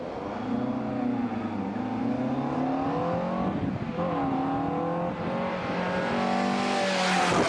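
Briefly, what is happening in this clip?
A Cosworth Vega's twin-cam four-cylinder engine revs hard through an autocross slalom, its pitch rising and falling with the throttle.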